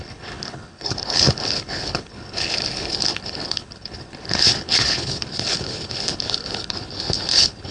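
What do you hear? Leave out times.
Clear plastic bag of steel shavings crinkling as fingers press and move it, in irregular rustles with sharp clicks now and then.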